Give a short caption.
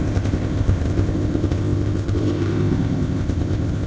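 2011 Arctic Cat Sno Pro 600 snowmobile's two-stroke twin idling steadily.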